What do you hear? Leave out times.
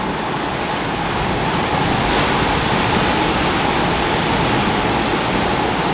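Ocean surf breaking on the reef.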